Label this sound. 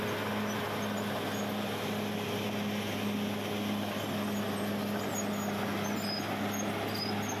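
bulldozer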